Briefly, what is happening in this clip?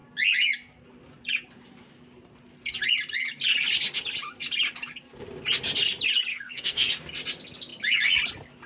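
Budgerigars chirping and chattering in quick runs of high calls with short pauses between, over a faint steady hum.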